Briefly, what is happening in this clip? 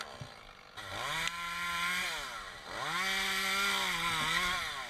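Echo CS-271T top-handle two-stroke chainsaw cutting through maple limbs in about eight bursts of throttle, its engine note rising and falling and dropping back to idle between cuts.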